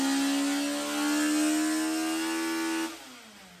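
Car engine revving, its note climbing slowly and held loud, then backing off about three seconds in as the pitch falls away.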